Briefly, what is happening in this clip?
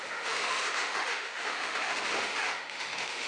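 Latex modelling balloons rubbing and squeaking against each other and the hands as they are twisted into a dragonfly's wings.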